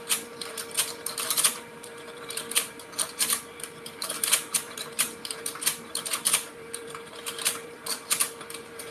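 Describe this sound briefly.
Battery-powered rotating fishing game toy running: a rapid, irregular plastic clatter from its turning pond and fish over a steady motor hum.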